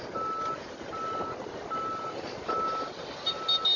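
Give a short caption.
LiuGong 777A backhoe loader's diesel engine running and revving up and down under load as the loader bucket works.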